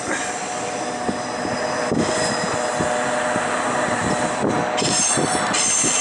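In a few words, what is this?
train wheels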